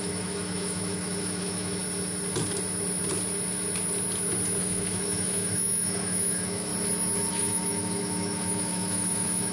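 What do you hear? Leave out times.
SPU-40 screw oil press running steadily on its 2.2 kW electric motor, pressing sunflower seeds with no nozzle fitted: an even mechanical hum with a few short clicks.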